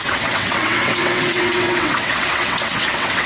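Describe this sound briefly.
Steady rain-like hiss with many small scattered ticks, like rain falling.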